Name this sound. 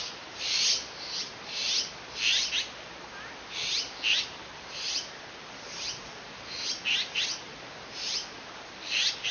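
azure-winged magpie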